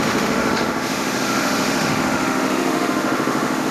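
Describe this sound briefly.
Flour packing machinery, the hopper and screw auger conveyor line, running steadily: a loud, even mechanical drone with a fast regular pulse.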